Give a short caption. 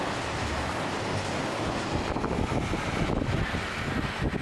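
Chizu Express HOT7000-series diesel express train passing through the station at speed, close to the platform.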